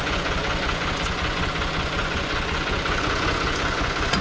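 Türk Fiat 480 tractor's diesel engine idling steadily with an even low pulsing rumble, plus a couple of faint clicks.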